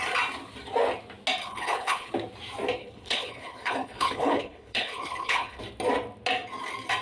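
A metal spatula scraping and knocking against the inside of an aluminium pressure cooker while stirring mutton liver pieces frying with ginger-garlic paste. The strokes come about twice a second, some with a brief metallic ring.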